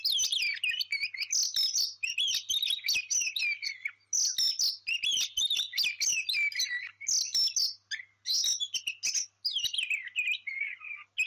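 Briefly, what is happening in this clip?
Oriental magpie-robin (kacer) singing: a loud, continuous run of varied whistled phrases and sharp chattering notes.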